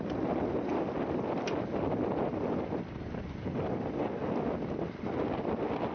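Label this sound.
wind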